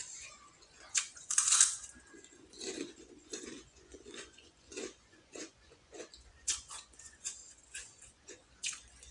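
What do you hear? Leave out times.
Close-up chewing of spicy fried noodles and meatballs: wet mouth sounds, smacking and small crunches, with light clicks of a fork on the plate.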